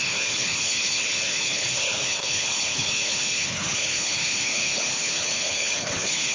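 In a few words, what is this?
power tool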